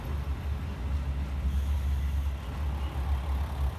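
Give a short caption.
KiHa 185 series diesel railcar moving through a station platform, its diesel engine running with a steady low rumble.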